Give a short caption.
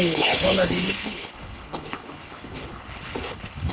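Metal ladle scraping and clanking against a large iron wok while sliced potatoes are stirred, frying with a sizzle.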